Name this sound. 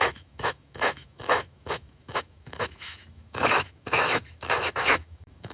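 marker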